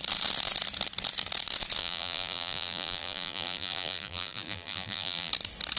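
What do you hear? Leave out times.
TNT Fireworks' 3 Amigos ground fountain spraying sparks: a steady hiss with fine crackling running through it.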